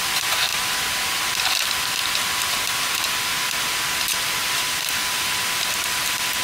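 Small, sharp clicks and ticks at irregular intervals, a couple a second, as component leads and brass pins are handled and pushed into a small etched circuit board by hand, over a faint hiss.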